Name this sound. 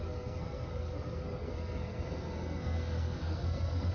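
pickup truck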